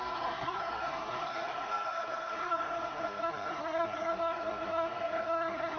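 Television football commentator's long drawn-out goal cry, a held "gooool": one unbroken high-pitched shout sustained on a single note through the whole stretch, calling a goal just scored.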